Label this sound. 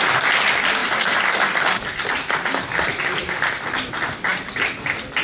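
applause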